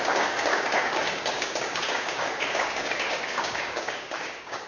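Applause from a small seated audience: steady hand clapping that thins out and fades away near the end.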